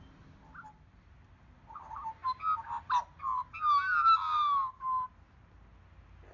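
Australian magpies calling: a run of short pitched, gliding notes starting about one and a half seconds in, ending in a longer falling note, with a sharp click among them.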